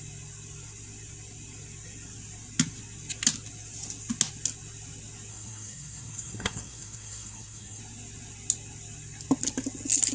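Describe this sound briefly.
Scattered small clicks and taps of makeup being handled, an eyeshadow palette and brush.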